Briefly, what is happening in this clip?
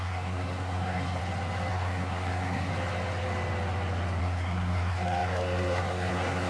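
Crawler bulldozer's diesel engine running loud and steady under load.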